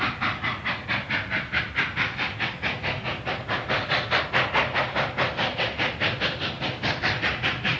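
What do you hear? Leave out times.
Union Pacific 844, a 4-8-4 Northern steam locomotive, chuffing in a steady, rapid, even beat as it works its train away from a stop.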